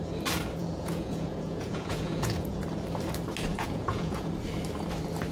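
Stainless steel tongs clicking and clinking against a saucepan and wire rack while chicken wings are dipped in buffalo sauce: a few sharp, separate clicks, the loudest near the end, over a low steady hum.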